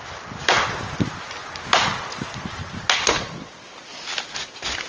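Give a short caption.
A hatchet chopping into a small dead tree.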